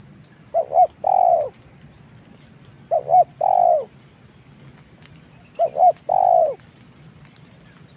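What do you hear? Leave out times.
Spotted dove, the trained decoy, cooing.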